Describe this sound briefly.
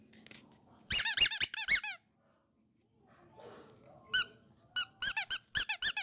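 Yellow rubber duck squeeze toys squeaking as they are squeezed: single squeaks and quick runs of several squeaks in a row, with short pauses between runs.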